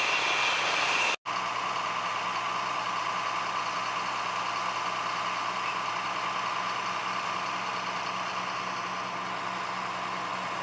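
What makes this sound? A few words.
helicopter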